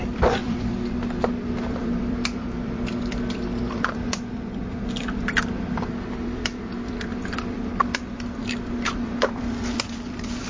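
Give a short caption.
Eggs being cracked one after another on a stainless steel bowl: many short, sharp taps over a steady machine hum.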